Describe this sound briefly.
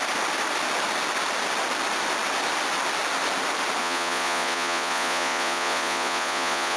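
Waterfall and rocky mountain torrent: water falling and rushing over boulders in a steady, even rush.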